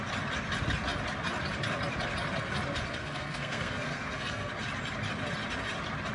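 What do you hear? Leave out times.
Diesel engine of heavy earthmoving equipment running steadily at an even pace.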